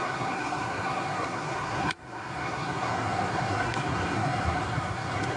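Steady hiss and hum with a few faint steady tones, broken by a single sharp click about two seconds in, after which the sound drops out briefly and fades back.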